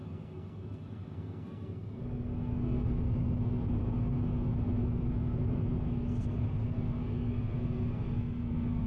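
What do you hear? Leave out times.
Farm tractor engine running under load, heard from inside the cab while pulling a disk through snow, with a steady low hum through its loudest stretch. Shorter stretches of other vehicle engine sound come before and after it.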